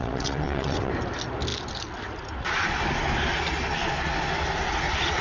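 Street noise: a steady low rumble of traffic and idling vehicles, with keys jingling lightly through the first couple of seconds. About two and a half seconds in, the sound changes abruptly to a fuller, steadier street hum.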